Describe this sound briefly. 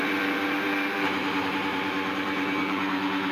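Electric kitchen mixer grinder's motor running at full speed, a loud, steady whine at an even pitch.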